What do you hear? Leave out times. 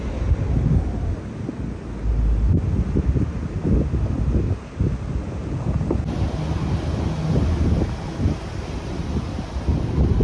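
Wind buffeting the microphone, a loud low rumble, with irregular short knocks and scuffs scattered through it.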